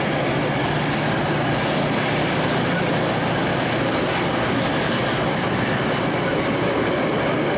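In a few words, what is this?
passenger train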